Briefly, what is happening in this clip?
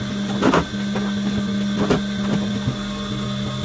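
Protex industrial sewing machine.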